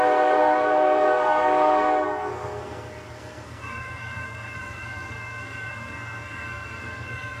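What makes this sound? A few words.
train horn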